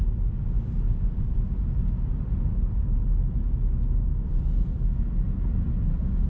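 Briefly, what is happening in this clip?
A car being driven, with a steady low engine and road rumble.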